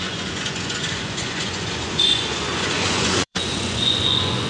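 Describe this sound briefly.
Busy road traffic: motorcycles, auto-rickshaws and cars running past in a steady wash of engine and tyre noise, with short vehicle horns sounding a few times.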